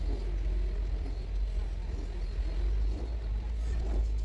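Car on the move, heard from inside the cabin: a steady low rumble of engine and road noise.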